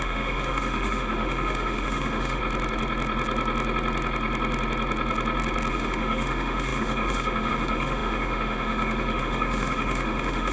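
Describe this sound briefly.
Kawasaki ER-6f motorcycle's parallel-twin engine running at a steady speed.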